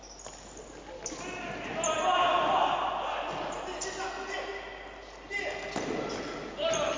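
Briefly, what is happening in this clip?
A futsal ball being kicked and bouncing on a wooden parquet floor, echoing in a large hall, with players calling out to each other on the court.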